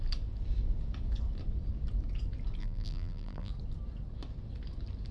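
Close-up eating sounds: irregular wet mouth clicks and smacks from chewing juicy roast chicken eaten by hand, over a steady low rumble.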